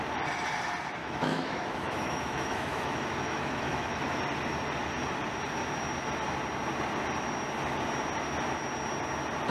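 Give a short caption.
Steady, dense rumble of vehicle engines and traffic.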